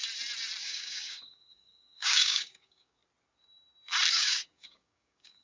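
Cordless DeWalt impact driver driving a square-drive finish screw through a post cover into wood: a run of about a second and a half with a steady high whine, then two short, louder bursts about two seconds apart.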